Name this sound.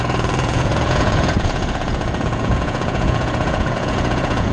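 paramotor engine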